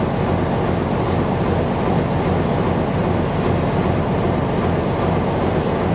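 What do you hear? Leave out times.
Steady low rumble of wind on the microphone over the sea, with no breaks or changes.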